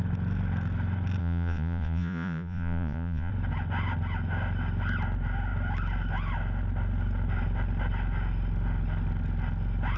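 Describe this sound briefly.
Honda TRX450ER quad's single-cylinder four-stroke engine running hard while riding through sand, the revs rising and falling.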